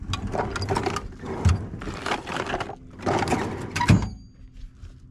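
Metal hand tools clinking and clattering as they are handled and moved about. There are two main bouts of rattling, a dull knock about four seconds in, and a short clatter near the end.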